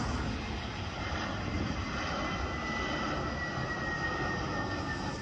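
Twin-engine jet airliner flying low overhead on landing approach with its gear down: a steady jet engine rush with a faint whine that slowly falls in pitch.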